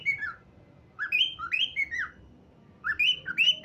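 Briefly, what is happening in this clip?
Cockatiel singing and whistling.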